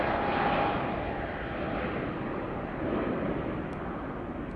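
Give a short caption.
Airbus A321neo's Pratt & Whitney geared turbofan engines at takeoff thrust.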